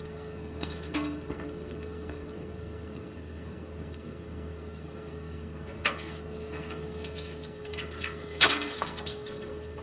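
Hard plastic lid of an in-ground cable vault knocking and clattering as it is lifted off and set down, a few separate knocks with the loudest about eight and a half seconds in. A steady hum holding one tone runs underneath.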